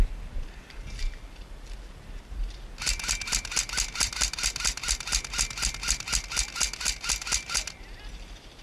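Airsoft electric gun (AEG) firing a rapid, even string of shots, about five a second, for around five seconds starting a third of the way in, after one earlier single shot.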